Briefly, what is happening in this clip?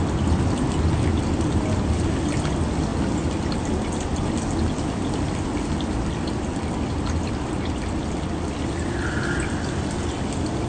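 Steady trickle of running water in a garden pond, over a low hum.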